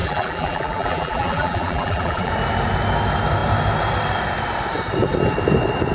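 Irish Rail Class 071 diesel-electric locomotive moving slowly over pointwork. A steady low engine rumble runs under a thin, high wheel squeal whose pitch rises and falls back in the middle, and the engine gets rougher and louder near the end.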